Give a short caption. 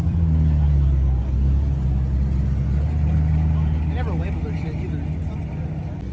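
Nissan GT-R's twin-turbo V6 passing close at a crawl.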